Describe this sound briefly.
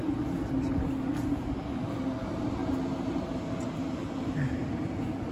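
A KTX-Eum electric multiple-unit train standing at the platform, giving off a steady hum: one held low tone over a low rumble, with a few faint clicks.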